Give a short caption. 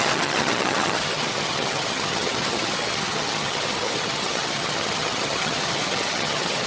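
Creek water pouring over a small rocky waterfall: a steady rushing splash.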